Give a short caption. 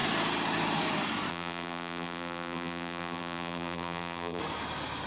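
Massey Ferguson tractor diesel engines running as they pull loaded trolleys.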